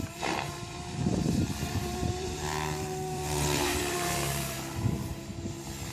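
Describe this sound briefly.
Goblin 630 electric RC helicopter in flight: its rotor blades whoosh, and its Scorpion 4035-560kv brushless motor and drivetrain whine at a steady pitch that shifts slightly as it manoeuvres. The whoosh swells and fades several times.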